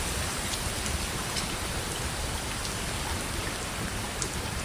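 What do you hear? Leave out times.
Water dripping and trickling onto crumpled plastic cling film to imitate rain: a steady rain-like hiss with scattered sharper ticks of single drops.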